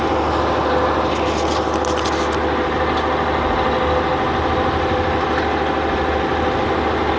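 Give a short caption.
Fishing boat's inboard engine running steadily, heard on board as the boat holds and manoeuvres into position.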